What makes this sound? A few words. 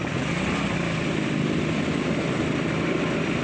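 boat engine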